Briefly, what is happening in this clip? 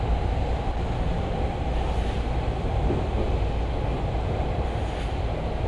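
A train running along the elevated railway viaduct beside the street, a steady, loud, deep rumble.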